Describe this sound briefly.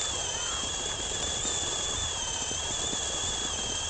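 Ansmann SC4 radio-control short-course truck's electric motor whining, its pitch rising and falling again and again as the throttle is worked, over the rush of tyres on gravel.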